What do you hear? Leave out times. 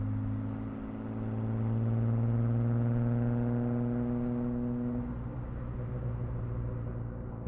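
BMW E36 328i's 2.8-litre straight-six with a loud aftermarket exhaust, heard from inside the cabin, running at a steady engine speed while cruising.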